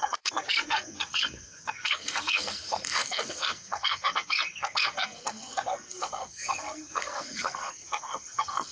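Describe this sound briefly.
Chukar partridge calling.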